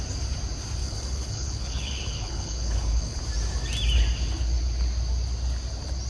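Steady, high-pitched insect drone holding two pitches, with a low rumble underneath. Two short high chirps come about two and about four seconds in.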